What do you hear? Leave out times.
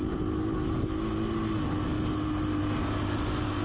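A vehicle engine running continuously, its pitch rising and falling as the revs change, over a steady rushing noise and a steady high whine.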